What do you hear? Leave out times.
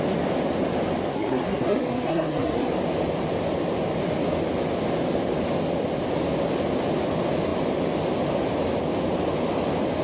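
Rubber-tyred MR-73 metro car running at speed through a tunnel, heard from inside the car.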